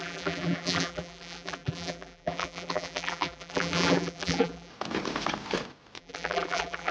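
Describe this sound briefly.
Cardboard toy box being opened and unpacked.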